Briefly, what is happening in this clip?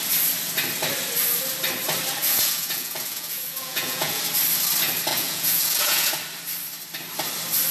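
Aluminium foil food-container production line running: a steady low hum under continual metallic clicking and clatter, with hissing.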